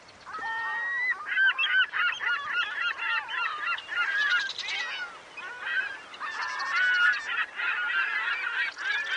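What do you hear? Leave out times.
A flock of birds calling.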